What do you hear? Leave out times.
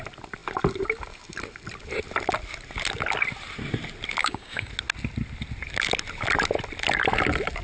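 Water sloshing and gurgling around the microphone.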